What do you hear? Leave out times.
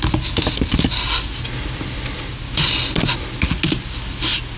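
Typing on a computer keyboard.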